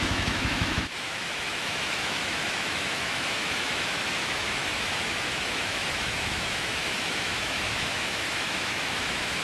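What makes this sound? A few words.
waterfall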